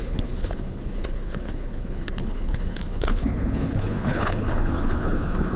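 Heuliez GX 127 city bus engine running at a standstill, with a string of sharp clicks in the first half. After a short burst about four and a half seconds in, the engine note becomes steadier and stronger.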